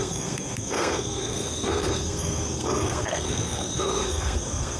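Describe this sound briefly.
Night chorus of crickets and other insects, a steady high-pitched drone.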